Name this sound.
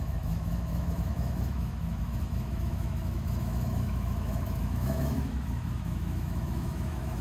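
car engine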